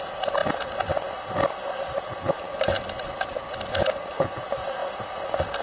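Hurricane-force wind-driven rain lashing a vehicle's windshield, heard from inside the vehicle: a steady rushing noise with rapid, irregular pattering and ticking of drops and small debris striking the glass. One sharper hit comes about one and a half seconds in.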